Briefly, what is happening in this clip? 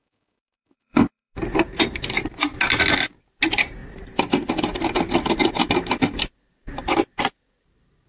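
Hands handling PC parts: scattered sharp clicks and knocks of plastic and metal.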